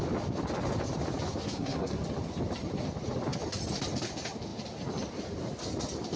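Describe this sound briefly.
Indian Railways passenger train running, heard from an open coach doorway: steady wheel rumble on the rails with irregular clickety-clack clicks over the rail joints.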